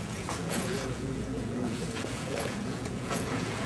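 Low, indistinct murmur of voices in a room, with a few sharp clicks and knocks scattered through it.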